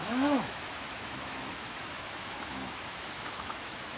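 Steady rushing of river water. In the first second, a pitched sound wavers up and down, loudest about half a second in, then stops.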